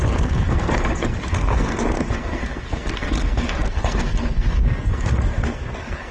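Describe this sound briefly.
A YT Tues downhill mountain bike descending a rough trail: wind rumbling over the action camera's microphone and tyres rolling over dirt and rock, with frequent sharp clatters as the bike hits roots and stones.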